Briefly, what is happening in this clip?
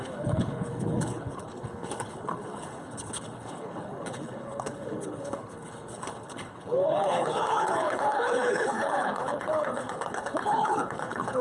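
Voices of handball players and onlookers calling out on an outdoor court.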